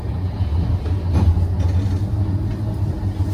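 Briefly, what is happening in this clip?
Blackpool tram running, a steady low rumble with a few faint knocks.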